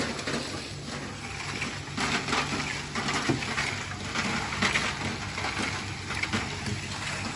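Kerupuk crackers being stirred with a long metal scraper through hot sand in a large tilted frying pan: gritty scraping of sand on the pan with irregular crisp rattles and clatters of the crackers, over a steady low hum. This is frying the crackers in sand instead of oil.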